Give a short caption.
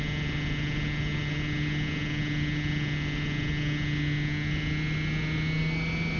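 Electric motor and propeller of a Slowstick RC plane running steadily in flight, picked up by the onboard camera's microphone.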